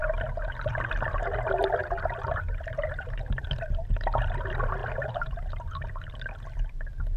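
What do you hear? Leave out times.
Water gurgling and sloshing around a GoPro Hero3 camera housing mounted under a moving kayak, heard muffled through the housing.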